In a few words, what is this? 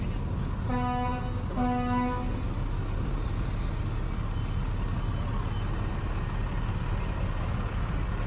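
vehicle horn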